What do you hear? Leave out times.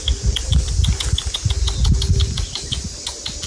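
Footsteps through forest undergrowth, crunching dry leaves and twigs in a quick run of sharp clicks over dull low thumps.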